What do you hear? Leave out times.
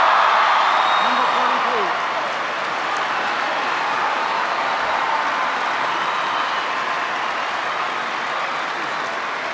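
Large audience applauding in a hall.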